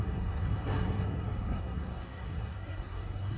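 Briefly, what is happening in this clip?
Light hammer taps in quick clusters, driving glued wooden wedges into the eye of a double bit axe head.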